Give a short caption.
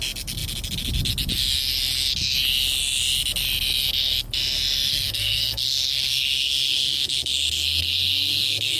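Cicadas buzzing.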